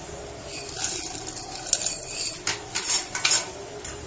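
A handful of short, light clinks and scrapes of a small bowl and utensil against a nonstick cooking pot as whole spices are tipped into it.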